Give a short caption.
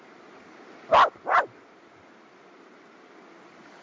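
A dog barking.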